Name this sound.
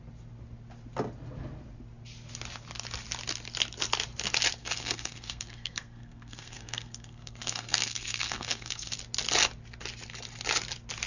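foil wrapper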